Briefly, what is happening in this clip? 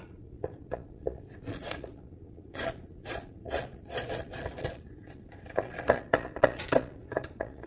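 Screwdriver working the screws that hold the ignition coil in a GM large-cap HEI distributor cap: irregular clicks, taps and scraping of metal on metal and on the plastic cap, with a few louder knocks as the cap and tools are moved on the bench. The screw heads are rounded off, so the screwdriver slips and scrapes.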